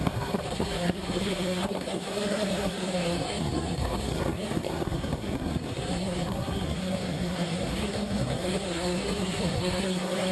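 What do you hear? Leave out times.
Electric motors and propellers of a Darley Stinger multirotor drone humming in flight, their pitch stepping up and down as the throttle changes.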